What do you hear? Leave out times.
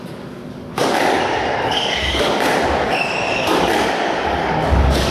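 Squash rallies: the ball smacking off rackets and the court walls in quick irregular knocks, with short high squeaks of players' shoes on the wooden court floor.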